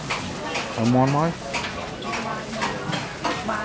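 Food-stall clatter: a run of sharp clinks and scrapes of plates, utensils and plastic bags, with a short voice rising in pitch about a second in, the loudest sound, and another brief voice near the end.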